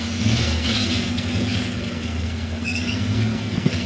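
A Jeep's engine running at low revs as it crawls up a rock climb. It holds a steady low note that swells slightly a couple of times.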